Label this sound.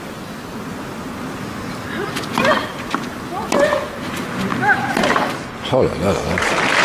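tennis ball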